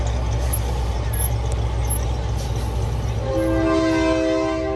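Semi truck's diesel engine rumbling as it rolls slowly past, then a loud multi-note train-style air horn blast held about a second and a half from about three and a half seconds in, with a second short blast near the end.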